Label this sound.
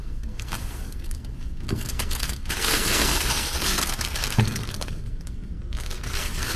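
plastic bag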